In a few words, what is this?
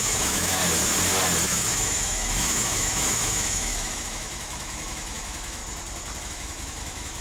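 motorcycle engine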